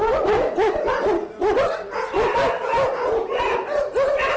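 Many kennelled dogs barking at once, their barks overlapping into a dense, nearly unbroken chorus.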